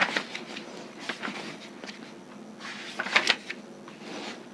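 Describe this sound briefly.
Pages of a student atlas being turned by hand.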